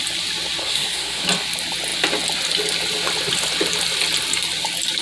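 Cornflake-crusted chicken drumsticks deep-frying: hot oil bubbling and sizzling steadily, with scattered crackles and one sharper pop about one and a half seconds in.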